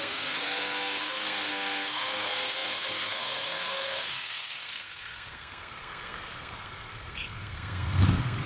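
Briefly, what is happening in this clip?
Hand-held electric jigsaw cutting through wood, its motor pitch wavering as it works through the cut.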